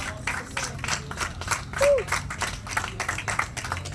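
A small audience applauding, with many hands clapping throughout.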